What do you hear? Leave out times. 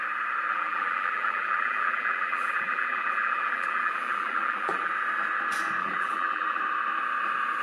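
Steady diesel engine sound from a DCC sound-fitted OO gauge model train, played through the model's small onboard speaker as a hissy, tinny drone.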